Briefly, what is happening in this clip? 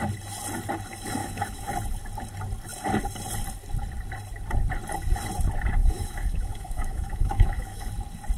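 A small home-built SCAMP sailboat moving under sail through choppy water: water splashing and rushing along the hull, with an uneven low rumble.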